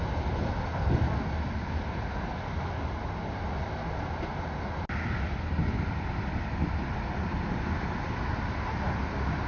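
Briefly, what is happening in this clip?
Steady rumble of a passenger train running at speed on the rails, heard inside the coach.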